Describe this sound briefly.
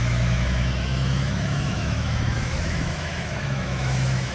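Electric pressure washer running with a foam cannon attached, spraying foam in a steady hiss over a low motor hum.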